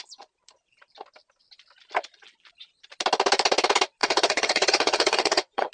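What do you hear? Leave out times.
Hand tool tightening a bolt on a part clamped in a bench vise.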